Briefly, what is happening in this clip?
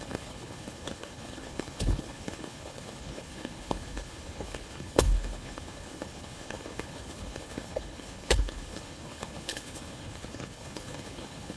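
Hatchet chopping into a fallen log.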